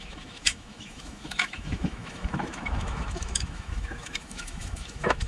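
Scattered light clicks and knocks, about half a dozen, as hydrofoil parts are handled and lined up for assembly, with a soft low rumble about halfway through.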